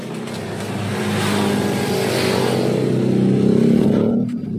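A motor vehicle engine running close by, growing steadily louder to a peak about four seconds in, then dropping away quickly.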